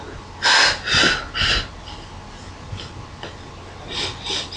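A woman's short breaths while she does the Pilates hundred: three quick puffs about a second in, then two fainter ones near the end.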